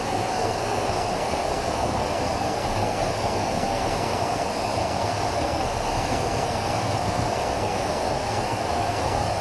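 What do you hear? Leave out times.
Underground waterfall in a limestone cave plunging into a marble pool: a loud, steady rush of falling water.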